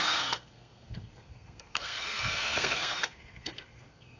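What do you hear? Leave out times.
Cordless drill run in five bursts at a stainless steel hinge on a plywood door, each starting and stopping sharply.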